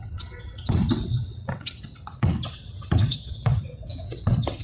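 A basketball being dribbled and bouncing on the court: about eight sharp bounces at an uneven pace.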